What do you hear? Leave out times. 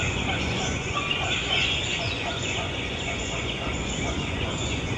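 Birds chirping and chattering in quick, short calls over steady background noise.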